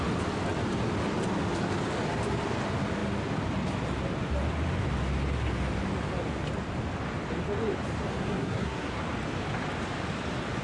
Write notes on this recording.
Exiting Grand Central-42nd Street Station through a less known passage that leads to a lobby of a building.